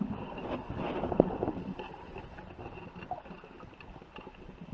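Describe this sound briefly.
Muffled underwater sound heard through a waterproof camera housing: water churning and bubbling, with scattered knocks and clicks and a faint steady high whine.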